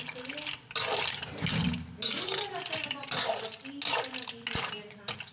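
Dishes and utensils clinking and clattering in a quick irregular run, with two dull knocks near the end.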